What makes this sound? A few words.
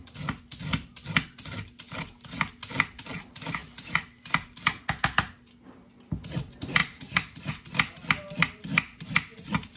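vegetable peeler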